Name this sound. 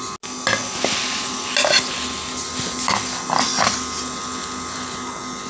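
spoon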